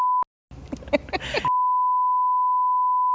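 A steady, single-pitched censor bleep tone masking speech. It cuts out just before half a second in for about a second of voices and laughter, then the same bleep resumes and holds until near the end.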